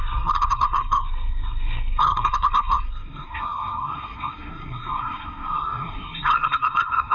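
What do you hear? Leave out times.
Zebra doves (local perkutut) cooing in rapid runs of short staccato notes, several runs overlapping at slightly different pitches.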